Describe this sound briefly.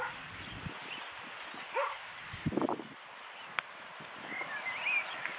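Dogs barking during play.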